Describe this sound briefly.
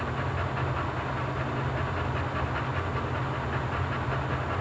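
Boxer bitch in labour, panting rapidly and steadily with her mouth open, over a steady low hum.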